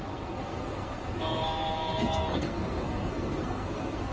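Steady running noise of a Yurikamome rubber-tyred automated train in motion. About one and a half seconds in, a brief steady tone with several pitches sounds for about a second and then stops.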